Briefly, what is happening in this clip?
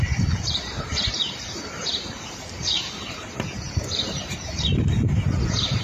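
Small birds chirping over and over.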